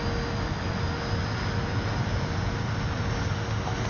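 Aircraft engine running: a loud, steady rush of noise with a low hum underneath and a thin high whine that slowly rises in pitch.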